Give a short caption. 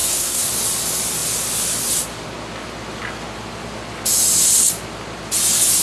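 An airbrush spraying paint in four bursts of air hiss.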